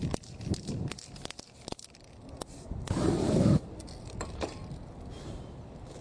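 Aerosol spray paint lit with a lighter into a flamethrower: one short rush of burning spray about three seconds in, lasting under a second, the loudest sound here. Scattered sharp clicks and taps come before and after it.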